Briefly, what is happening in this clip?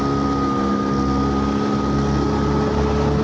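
A small fishing boat's motor running at steady cruising revs under way, its pitch creeping slightly upward, over a constant rush of water and wind.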